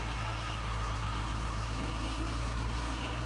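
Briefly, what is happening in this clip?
Tata 1618 4x4 tipper's diesel engine working under load as the truck struggles through deep mud.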